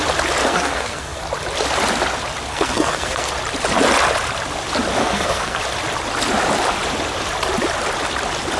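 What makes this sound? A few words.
water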